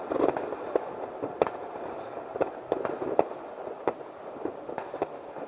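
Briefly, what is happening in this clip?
Fireworks going off all around.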